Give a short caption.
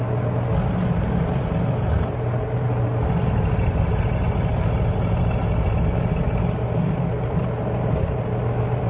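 Milling machine running under load, a long spiral end mill side-cutting the edge of a forged steel bar.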